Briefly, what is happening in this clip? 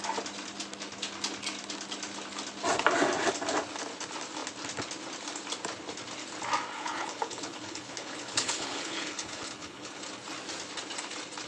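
Electric propeller fans running, with a steady motor hum and the hiss of moving air.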